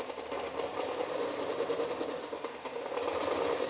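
Cordless drill running at low speed, a unibit step drill cutting a 1-inch hole through sheet metal: a steady motor and cutting sound.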